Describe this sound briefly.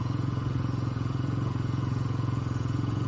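Motorcycle engine running at a steady speed, its low drone holding an even pitch with no revving or gear changes.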